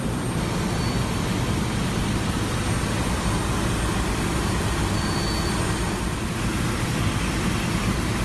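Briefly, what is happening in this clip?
Helicopter in flight: steady, loud rotor and turbine engine noise with a low, even drone.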